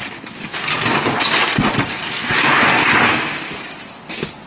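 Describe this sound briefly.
Firewood being handled at a tarp-covered woodpile: an irregular clatter of split wood knocking together.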